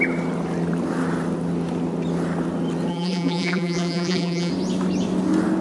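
A boat motor hums steadily at a low pitch. Small birds call over it: one chirp about half a second in, and a quick run of repeated high notes in the middle.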